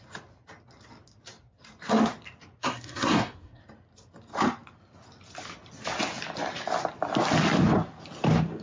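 Large cardboard shipping carton handled on a concrete floor: a few scattered knocks and scrapes, then a longer stretch of scraping with heavy thumps near the end as the box is tipped over and laid flat.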